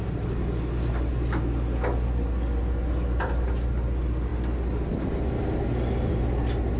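Party boat's engine running, a steady low drone, with a few light clicks scattered over it.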